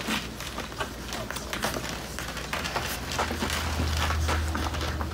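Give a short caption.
Siberian husky puppies suckling at their mother: faint, irregular wet clicks and smacks, with soft rustling of fur and bedding.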